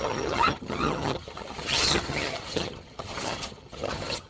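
Zippers on the doors of a Campvill A-tent 2.0 being pulled along in several quick strokes, with short pauses between them, stopping shortly before the end.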